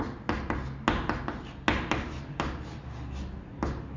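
Chalk writing on a blackboard: a string of short, quick scraping strokes and taps, irregularly spaced, about a dozen in all, as lines and a ring are drawn.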